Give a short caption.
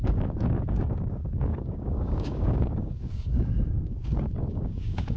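Wind buffeting the camera's microphone with a continuous low rumble, broken by many scattered short knocks and rustles.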